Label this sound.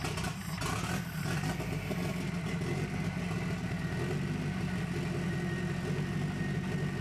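car engine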